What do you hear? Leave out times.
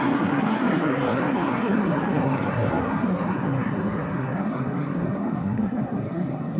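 Jet airliner rolling out on the runway after touchdown: a steady rush of engine noise that slowly fades and grows duller as the plane moves away.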